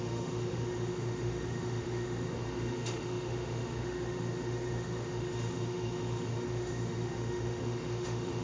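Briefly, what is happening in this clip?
Chicago Electric chainsaw sharpener's electric grinder motor running steadily with a constant hum.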